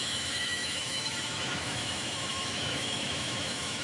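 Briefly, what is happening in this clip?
Steady mechanical din of workshop machinery with a high-pitched whine running through it.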